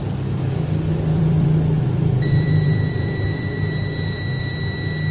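Multimeter continuity tester beeping: a steady high-pitched tone starts about two and a half seconds in and holds for about three seconds as the probes bridge a push button on a washing machine control board. It signals continuity through the button, a short that marks the button as faulty. A low steady hum runs underneath.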